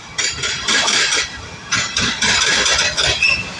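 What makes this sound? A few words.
freight train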